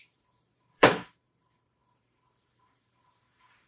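A single short squirt from the pump of a Fenty Beauty liquid-foundation bottle, dispensing a pump of foundation onto a hand about a second in, with a faint click just before it.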